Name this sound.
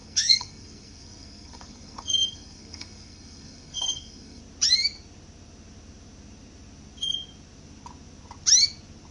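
finch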